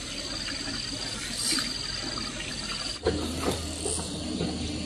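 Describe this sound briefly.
Rooster crowing.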